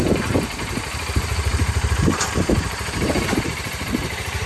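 Side-by-side UTV engine running at low speed while towing a puller tractor out of its trailer, a low uneven rumble.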